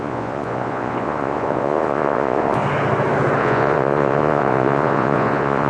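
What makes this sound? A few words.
diesel locomotive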